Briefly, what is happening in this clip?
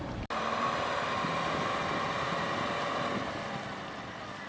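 Kubota farm tractor's diesel engine running hard under load as it pushes through deep mud with its rear rotary tiller, the engine note rising and falling again and again.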